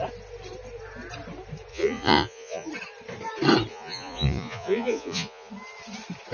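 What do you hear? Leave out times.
Macaques calling.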